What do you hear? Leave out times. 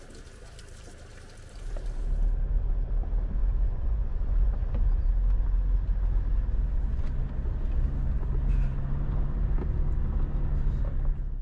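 Toyota Hilux driving on a gravel mountain track, heard from inside the cab.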